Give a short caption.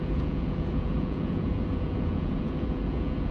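Boeing 737-700 taxiing, heard from the passenger cabin: a steady low rumble from its CFM56 engines at taxi power and its wheels on the taxiway.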